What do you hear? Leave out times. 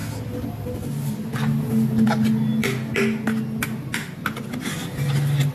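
Hard plastic toy pieces clicking and tapping as they are handled, including a small plastic doll sofa turned in the hands: a series of irregular sharp clicks, with a faint low steady hum behind them.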